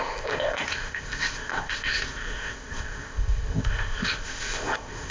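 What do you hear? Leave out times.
Scattered metal knocks and clanks of tools and a manual gearbox being pried loose and lowered on a jack under a car.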